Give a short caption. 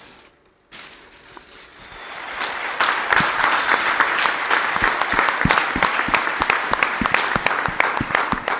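Paper rustling and tearing as the wrapping is pulled off a covered picture.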